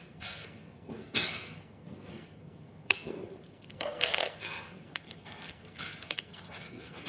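Scissors cutting through a cardboard toy box and its packaging, heard as irregular crunches and sharp clicks.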